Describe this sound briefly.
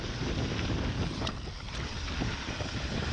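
Wind rushing over an action camera's microphone as a mountain bike descends a dirt and gravel trail at speed, with tyre rumble and frequent short rattles and knocks from the bike over the bumps.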